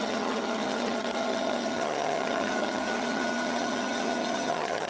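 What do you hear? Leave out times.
Engine of an off-road side-by-side utility vehicle running steadily, with a rushing noise over it.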